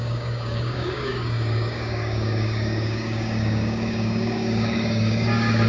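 Heavy truck's diesel engine running under load in a low gear, a steady drone that grows louder as the truck comes closer.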